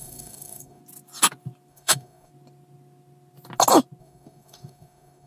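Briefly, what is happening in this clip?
Plastic model-car wheel parts being handled and pressed together: scattered sharp clicks and taps.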